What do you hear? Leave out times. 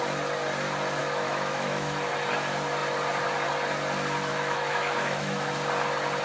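Drain-clearing machine working its line down a toilet trap, a motor running steadily with the water churning in the pan.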